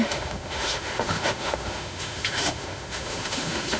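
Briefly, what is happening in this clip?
Scattered knocks and clatters of split firewood being handled at a woodpile.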